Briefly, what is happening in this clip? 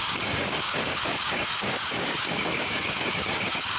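A small handheld power tool running steadily while it smooths the freshly cut end of a fan motor's cast housing where the thread was cut off.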